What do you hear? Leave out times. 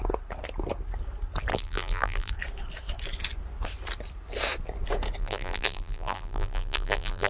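Close-miked crunching and chewing of a crisp-fried roll: a dense run of sharp crackles as the crust is bitten and chewed.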